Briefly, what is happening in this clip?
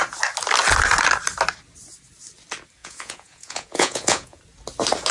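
Plastic wrapping and peel-off seals on a 5 Surprise Mini Brands capsule being picked at, torn and crinkled by hand, in irregular bursts of crackling.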